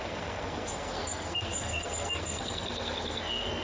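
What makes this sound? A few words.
bird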